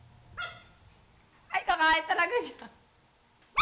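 Small dog barking: one short bark about half a second in, then a louder run of high barks and yelps around the middle, and a sharp loud sound just before the end.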